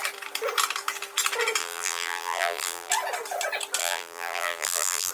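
Packaging crackling and rustling as bench parts are unwrapped and handled, with small clinks and knocks; loudest near the end.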